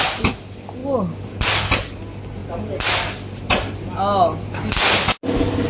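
Fireworks going off in the sky: a series of about seven sharp bangs at irregular intervals, some in quick pairs.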